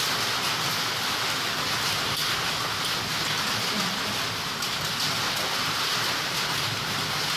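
Steady rain falling through tree foliage, a constant hiss with scattered individual drops.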